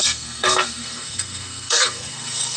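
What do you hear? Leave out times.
Metal tongs scraping and clacking against a wok as pieces of fish are turned while they sauté, with a light sizzle underneath. There are about four or five sharp scrapes, spaced unevenly.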